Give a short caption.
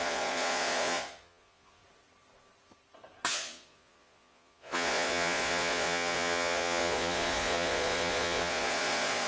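EWS 6200 heel tape sewing machine with a Kansai multi-needle head running at speed: a loud, steady mechanical whir.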